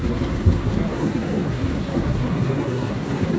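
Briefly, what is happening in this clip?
Water seeping and dripping from a moss-covered cliff face into a shallow pool: a steady, rain-like patter of many drops on the water, over irregular low rumbles.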